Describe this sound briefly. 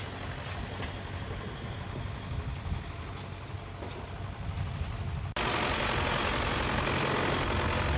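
Zetor 7745 Turbo tractor's turbo diesel engine running steadily under load as it tows a land roller. The sound grows gradually fainter as the tractor moves away.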